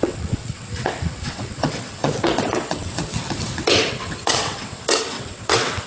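Hammer blows on a wooden column-base form. A few lighter taps come first, then five hard, evenly spaced strikes, each a little over half a second apart, every one with a short ring.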